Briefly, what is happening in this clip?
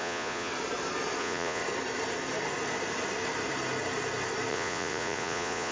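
Steady rushing noise of noodles cooking in a steaming wok over a strong gas burner.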